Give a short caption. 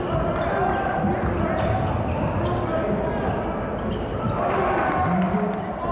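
Basketball being dribbled on a hardwood gym floor, with spectators talking throughout in a large, echoing gym.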